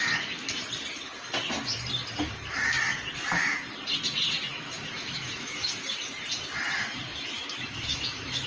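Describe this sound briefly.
Birds calling over and over in short, harsh, crow-like calls.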